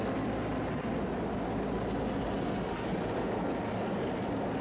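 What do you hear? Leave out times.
Two EMD GP38-2 locomotives' two-stroke diesel engines running as they pass at close range.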